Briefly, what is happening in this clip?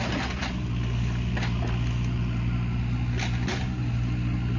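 Excavator's diesel engine running steadily under load, with repeated sharp clanks and scrapes of the bucket and arm working the soil.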